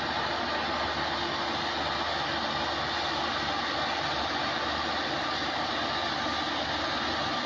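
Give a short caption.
Crown tracked rice combine harvester's diesel engine running steadily as the machine creeps up loading ramps onto a truck bed.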